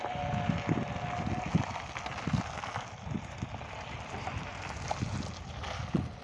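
Wind buffeting the microphone: a steady rushing noise with irregular low gusts and thumps.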